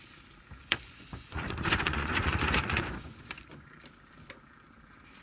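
Loose chunky glitter sliding off a folded sheet of paper into a small glass jar, with the paper rustling: a dense run of tiny clicks for about a second and a half, after a single tap and followed by a few light ticks.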